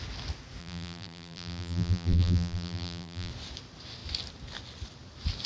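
Footsteps through grass, with wind buffeting the microphone in uneven low rumbles that peak about two and a half seconds in.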